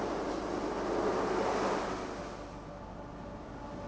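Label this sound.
rushing noise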